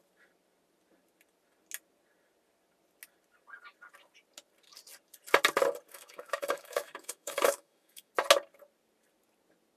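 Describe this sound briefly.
Parts of dismantled electric drills being handled: irregular clicks, knocks and rattles of metal and plastic pieces picked up and set down.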